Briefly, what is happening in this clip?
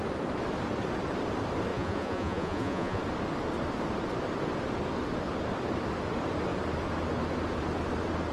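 Steady rush of a high-running creek pouring over a rock ledge into a pool.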